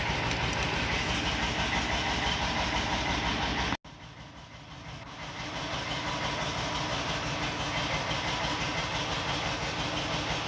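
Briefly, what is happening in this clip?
A steady mechanical running noise with a fast, even rattle, like an engine or machine running.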